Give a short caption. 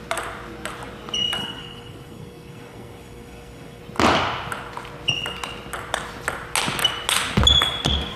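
Table tennis ball clicking off paddles and the table in play.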